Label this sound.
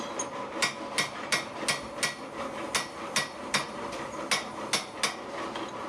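metal knocking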